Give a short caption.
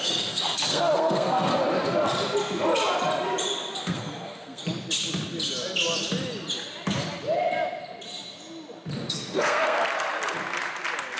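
A basketball bouncing on an indoor court during play, repeated sharp thuds, with people's voices across a large sports hall.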